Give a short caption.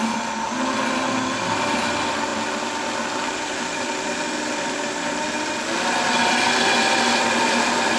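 Vitamix blender motor running while blending egg, mustard, vinegar and olive oil into mayonnaise, its whine stepping up in pitch as the speed is gradually raised.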